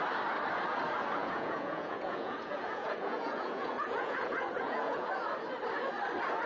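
Studio audience laughing after a punchline: a dense crowd laugh that starts abruptly, eases a little midway and swells again near the end.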